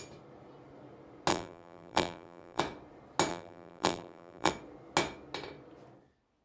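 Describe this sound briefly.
Blacksmith's hand hammer striking red-hot iron on an anvil.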